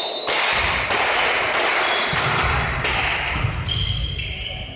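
Volleyball being struck and bouncing, about five sharp thuds a little over half a second apart, echoing around a large sports hall.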